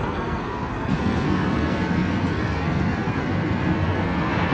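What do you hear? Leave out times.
Loud, dense hubbub of a busy covered market.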